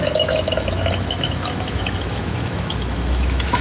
fill-metal-bottle
This is the sound of filling a metal bottle with water
Este es el sonido de llenar una botella metálica con agua
Grabado en Apple Watch Series 6
metal-bottle, botella, termo, thermo, botella-metalica, bottle, agua, llenar-botella, water